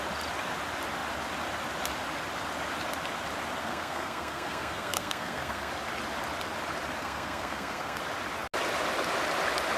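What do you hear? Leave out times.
Rushing river water over rapids, a steady even rush.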